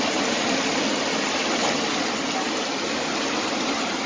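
Floodwater rushing down a street, a steady, unbroken rush of water.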